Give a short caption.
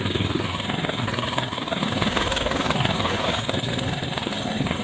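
Bell Boeing MV-22 Osprey tiltrotor running at high power in helicopter mode, its twin turboshaft engines and big proprotors making a heavy, continuous rotor noise as it lifts off.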